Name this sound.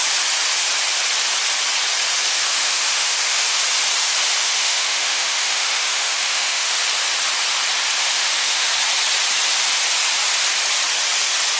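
waterfall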